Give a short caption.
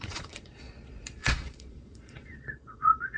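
A few sharp clicks and taps as a ring-bound planner is handled.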